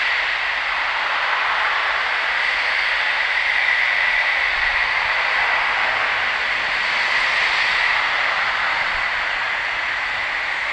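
Small loudspeakers of a sound installation playing a steady band of white-noise-like hiss that swells and eases gently every few seconds.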